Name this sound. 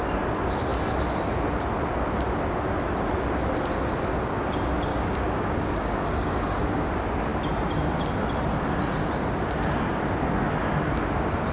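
bird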